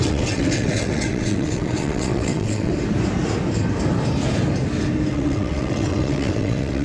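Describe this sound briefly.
Double-stack intermodal freight train of container-laden well cars rolling past: a steady heavy rumble of steel wheels on the rails, with scattered clacks as the wheels cross rail joints.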